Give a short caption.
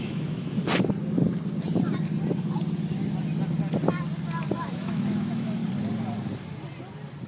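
Supercharged hot-rod engine with Holley carburettors running with a steady low note.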